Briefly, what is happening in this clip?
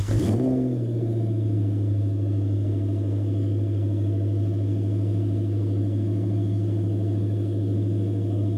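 2003 SVT Mustang Cobra's supercharged 4.6-litre V8 cold-started after sitting a few days.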